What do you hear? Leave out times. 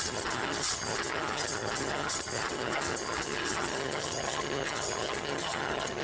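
Metalworking machinery running in a factory: a steady mechanical hum with a dense, irregular clatter of metal knocks and clicks.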